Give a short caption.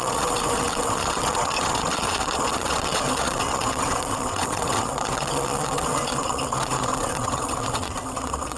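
Opel Astra 2.0 16V GSi rally car heard from inside the cabin at speed: the engine revs rise and fall as it is driven hard, over heavy road noise.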